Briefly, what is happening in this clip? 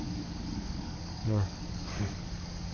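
Insects chirping in a steady, high, pulsing chirr over a low steady hum.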